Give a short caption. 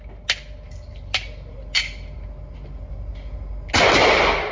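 Glock 30S SF .45 ACP pistol firing in an indoor range lane, each shot ringing with a short echo.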